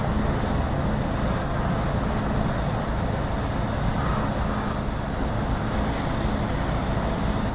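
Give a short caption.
Docked passenger ferry's engines running with a steady, unchanging low drone.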